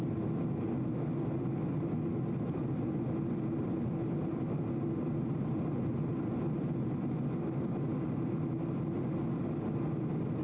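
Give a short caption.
Steady cabin noise inside a Boeing 767-300 jetliner in flight: an even, unchanging rumble of jet engines and airflow, heaviest in the low range.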